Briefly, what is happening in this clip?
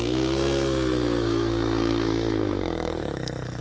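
Dirt bike engine heard from on board, its pitch rising and falling again and again as the throttle is worked.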